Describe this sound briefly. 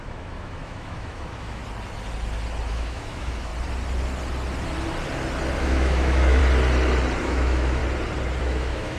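Road traffic on a wet city street over a steady hiss.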